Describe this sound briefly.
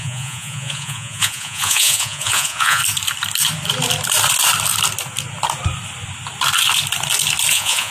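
Black plastic measuring cups and spoons clacking against each other and the table as they are picked up and nested, many sharp irregular clicks and knocks, over a steady low hum.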